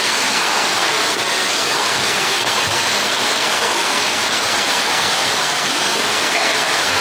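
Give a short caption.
Steady rush of running water throughout.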